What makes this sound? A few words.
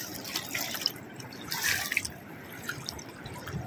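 water splashing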